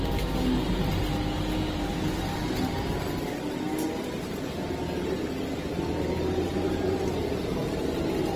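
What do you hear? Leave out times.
Steady engine and road noise of a city bus, heard from inside the passenger cabin.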